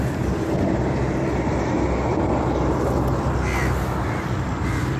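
Low outdoor background noise with crows cawing.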